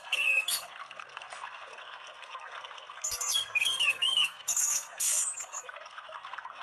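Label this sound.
thrush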